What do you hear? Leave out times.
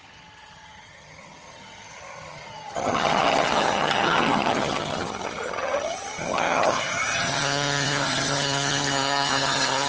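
A 6S electric RC aerobatic plane landing.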